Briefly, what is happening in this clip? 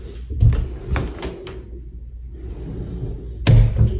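A panelled interior door being worked by its brass lever handle.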